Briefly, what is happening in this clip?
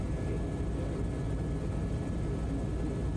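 Steady cabin noise of a tour helicopter in flight: a loud, even low drone from the rotor and engine, with a thin steady whine above it.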